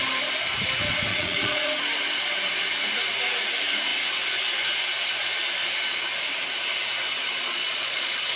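Handheld hair dryer blowing steadily: a constant rushing hiss with a thin, steady high whine in it.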